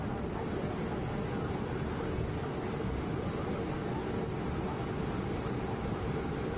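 Steady cockpit noise of an Airbus A321 taxiing, a constant rumble and hum that holds at one level throughout.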